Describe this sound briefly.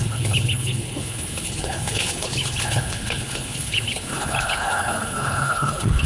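Ducklings peeping: short high peeps, often in pairs, scattered throughout.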